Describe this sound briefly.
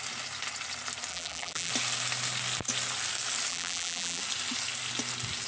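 Sliced onions sizzling as they fry in hot oil in a metal wok, stirred with a metal spatula, with a few sharp clinks of the spatula against the pan.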